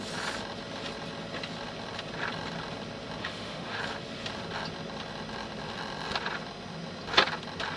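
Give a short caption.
A vehicle's engine running steadily as it drives up a climbing road, with tyre and road noise, heard from inside the vehicle.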